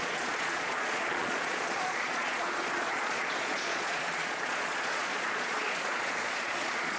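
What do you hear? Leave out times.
Concert audience applauding steadily, a dense, even clapping that does not let up.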